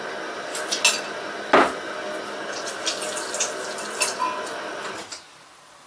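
Glassware clinking and knocking as a glass measuring jug and bottles are handled, with one sharp knock about one and a half seconds in and a few lighter clinks after it. Under them runs a steady hum that cuts off shortly before the end.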